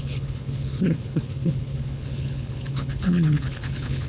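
A coin scratching the coating off a scratch-off lottery ticket in quick, even strokes, starting about three seconds in. Before that, a few short low vocal sounds over a steady low hum.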